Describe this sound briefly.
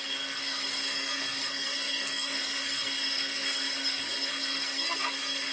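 Electric stand mixer running steadily, whipping egg whites for meringue: an even motor hum with a constant high tone over it.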